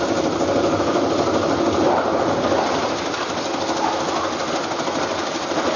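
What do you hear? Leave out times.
Belt-driven plastic crushing machine running steadily while scrap plastic is fed in and ground: a dense, continuous rattle over a constant hum.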